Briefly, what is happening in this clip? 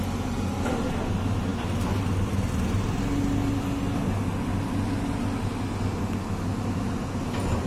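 Tracked excavator's diesel engine running steadily with a low hum.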